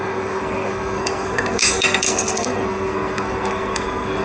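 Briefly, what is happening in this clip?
Aluminium screw cap of a small glass medicine bottle clicking against the bottle's neck as it is put back on and twisted.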